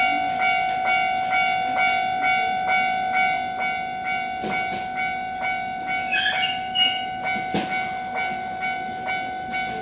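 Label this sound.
crossing bell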